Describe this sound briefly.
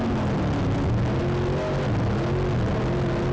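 Dirt-track modified race car's V8 engine heard from inside the cockpit at racing speed.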